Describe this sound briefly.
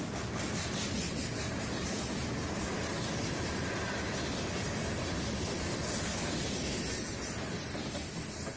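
Freight train's open-top hopper cars rolling past close by, a steady loud rumble with the wheels clattering over the rails.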